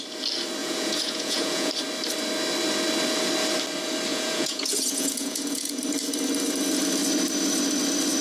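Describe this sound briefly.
CNC coil winding machine spinning a transformer bobbin as it lays on copper wire. A few clicks and knocks come first.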